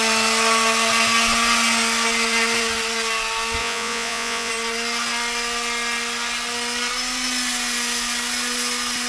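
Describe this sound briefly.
Small handheld corded power tool running with a steady hum, its blade working along a door frame to scrape off old sealant and finish.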